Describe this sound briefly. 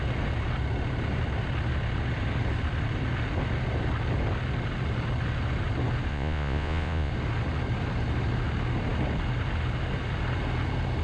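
BMW R1200GS Adventure's boxer-twin engine running steadily at a constant cruise, picked up by a bike-mounted camera, with an even rush of wind and road noise over it.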